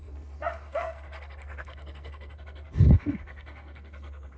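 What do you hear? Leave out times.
Dog panting.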